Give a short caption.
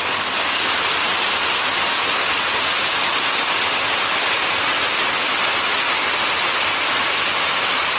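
Heavy rain pouring down steadily onto a flooded road, with runoff water rushing across it.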